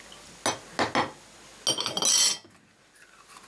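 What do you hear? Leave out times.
A metal spoon clinking against a glass jar and ceramic plates.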